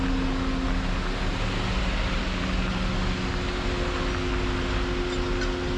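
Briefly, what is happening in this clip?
Volvo 235EL excavator running and working.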